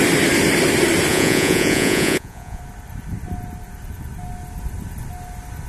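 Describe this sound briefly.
Freight train of open coal wagons rolling past on the track: a steady rumble and clatter of wheels on rails.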